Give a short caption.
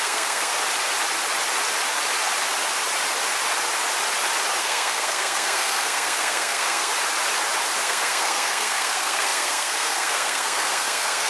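Waterfall.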